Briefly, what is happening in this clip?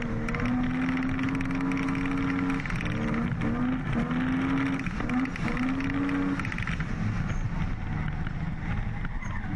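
A BMW drift car's engine, heard from on board, its note rising and falling again and again as the throttle is worked, over a steady rush of road and wind noise.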